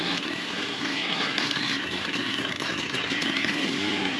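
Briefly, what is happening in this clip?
KTM XC 300 TBI two-stroke dirt bike engine revving up and down in short, uneven bursts of throttle at low speed.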